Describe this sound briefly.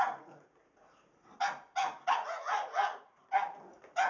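Pug barking in quick runs of short, sharp barks, many in all, with brief pauses between the runs.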